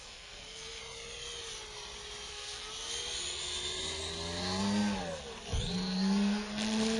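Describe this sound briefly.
Radio-controlled Pitts biplane model's engine heard in flight.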